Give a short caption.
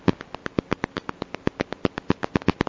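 Crackling static from an analog FPV video receiver: sharp clicks that come thicker and louder as it goes on.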